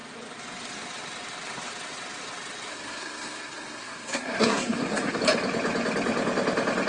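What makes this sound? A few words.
lawn mower engine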